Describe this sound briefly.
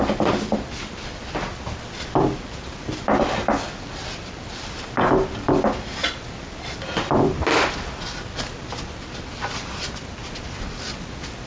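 Turned hardwood chair legs and stretchers being handled on a wooden workbench: scattered short wooden knocks and clatters, some in quick clusters, with rag rubbing in between.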